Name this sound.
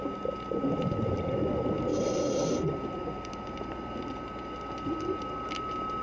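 scuba bubbles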